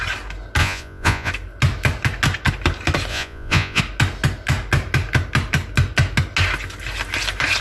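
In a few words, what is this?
whisk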